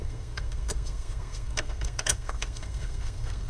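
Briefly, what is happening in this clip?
Phillips screwdriver backing out the small screws that hold an all-in-one computer's back plate: scattered light clicks and ticks of metal on metal, over a steady low hum.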